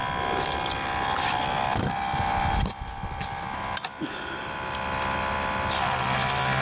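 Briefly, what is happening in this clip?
A few sharp knocks and handling sounds.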